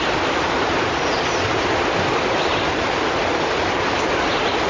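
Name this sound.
ambient noise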